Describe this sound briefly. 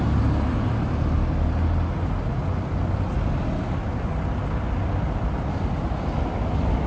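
Volvo single-deck bus engine running as the bus approaches, passes close and pulls into a stop, over a steady rumble of road traffic.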